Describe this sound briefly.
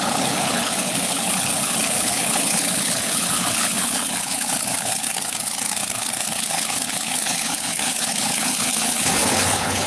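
Drag cars' engines running at low speed and idling as they roll through the pits.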